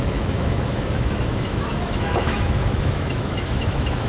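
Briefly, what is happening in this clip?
Steady low rumble of distant road traffic.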